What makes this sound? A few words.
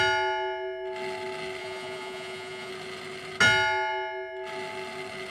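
church bell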